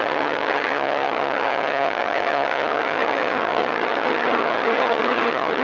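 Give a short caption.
CB radio receiver on channel 28 hissing with static, with faint, overlapping voices of distant stations garbled in the noise.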